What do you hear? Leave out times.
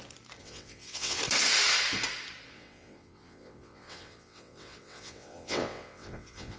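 Handling noise of snowmobile fuel-pump parts and fuel line on a workbench.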